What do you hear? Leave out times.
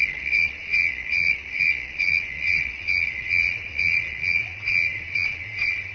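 Cricket chirping.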